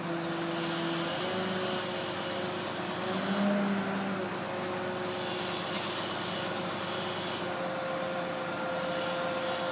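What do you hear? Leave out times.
Crane engine and hydraulics running steadily while a heavy steel counterweight is lowered onto a pile driver. A droning tone steps in pitch a few times, and a hiss above it cuts in and out.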